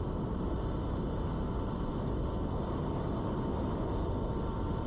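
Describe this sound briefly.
Riding noise from a Talaria Sting electric dirt bike: steady wind rush on the microphone with a constant high whine over it.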